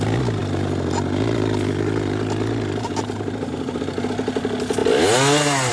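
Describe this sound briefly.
Dirt bike engine revving up and down over and over, its pitch rising and falling in quick surges.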